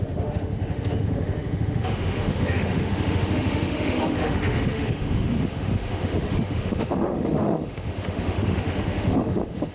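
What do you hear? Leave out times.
Engine of a small motor vehicle running while it drives along, with wind rumbling on the microphone.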